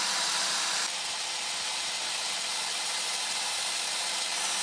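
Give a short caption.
Wood router at its lowest controller speed, used as a tool post grinder, spinning a grinding stone against the jaws of a turning lathe chuck.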